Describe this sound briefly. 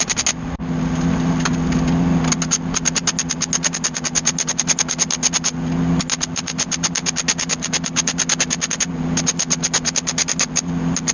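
Welding on stainless-steel body panels: a rapid, irregular crackle of sharp clicks in bursts with short pauses, over a steady low hum.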